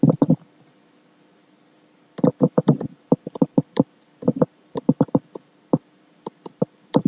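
Soft clicks and ticks from a computer mouse and keyboard, coming in irregular clusters during the second half, over a faint steady electrical hum.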